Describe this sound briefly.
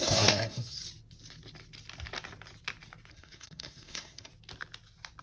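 Paper pattern rustling and crinkling as it is handled.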